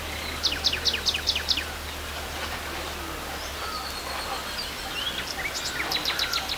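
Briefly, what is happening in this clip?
Birds singing.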